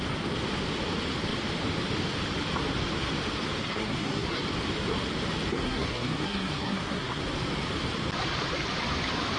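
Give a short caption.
Mountain stream rushing over rocks below a small waterfall, a steady rushing of water.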